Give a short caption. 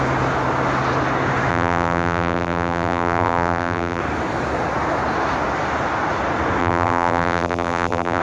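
Steady rush of motorway traffic: continuous tyre and engine noise from cars passing at speed in both directions.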